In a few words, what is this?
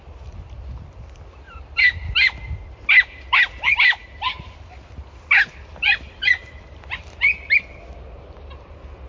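dog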